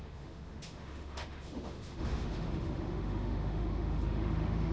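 City bus engine and drivetrain heard from inside the cabin: a low rumble with a few light clicks and rattles, getting louder about two seconds in as the bus picks up speed, then holding a steady hum.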